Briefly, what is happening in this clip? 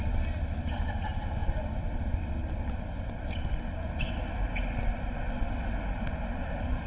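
Outdoor town-centre street ambience recorded while walking: a steady low rumble with faint voices of passers-by and occasional small clicks.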